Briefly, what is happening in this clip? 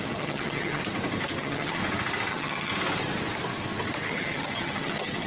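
Busy fish-market din: a steady rumble of engines and distant voices.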